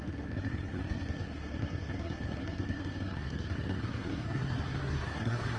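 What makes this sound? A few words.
motorcycle engine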